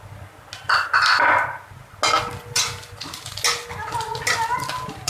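Spatula scraping and clattering against a kadhai as roasted peanuts, onion and green chillies are stirred together, in repeated strokes starting about half a second in.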